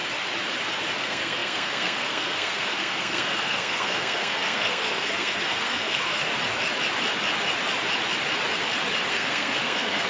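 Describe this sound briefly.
Broad horsetail waterfall pouring over rock into a pool.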